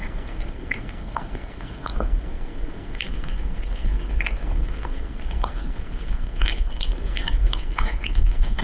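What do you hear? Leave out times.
A cat eating wet food from a saucer: close, wet chewing and licking clicks and smacks, irregular and coming in flurries.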